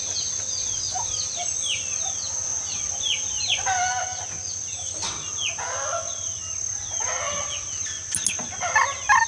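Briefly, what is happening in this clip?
Ornate lorikeet (nuri dora) whistling and calling in short rising phrases.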